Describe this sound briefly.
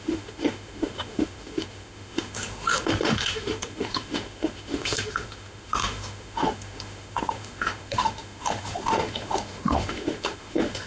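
A person chewing food close to a microphone.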